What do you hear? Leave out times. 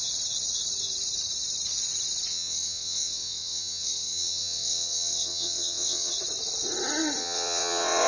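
Night insect chorus: a steady high-pitched cricket trill.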